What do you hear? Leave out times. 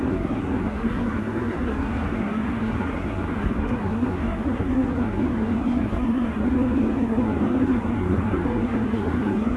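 Boeing 777-300ER's GE90-115B jet engines running at taxi power.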